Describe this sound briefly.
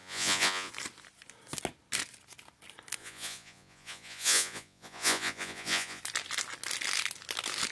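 Paper and plastic mail packaging being torn open and handled: irregular bursts of tearing and crinkling.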